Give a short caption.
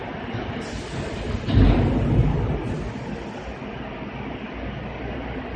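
Machinery of a PS foam (thermocol) food-container production line running.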